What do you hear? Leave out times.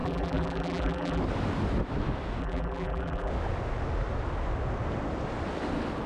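Whitewater rapids of a river at high water, rushing and splashing around a kayak as it runs through waves, with wind buffeting the camera microphone.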